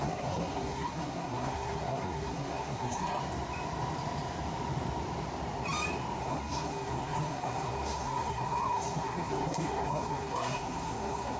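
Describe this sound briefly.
Siemens C651 metro train running along the track, heard from inside the carriage.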